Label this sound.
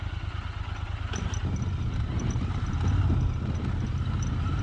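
motorcycle engine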